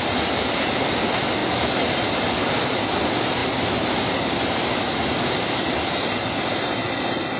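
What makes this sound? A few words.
freight train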